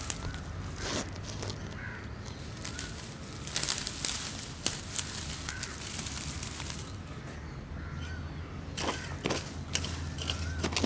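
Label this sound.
dry twigs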